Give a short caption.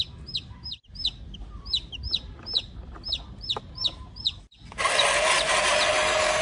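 Baby chickens peeping.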